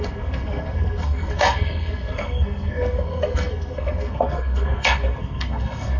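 Small clicks and taps of a screwdriver working the terminal screws of a DC circuit breaker, with two sharper clicks about one and a half and four and a half seconds in. A low steady hum runs underneath.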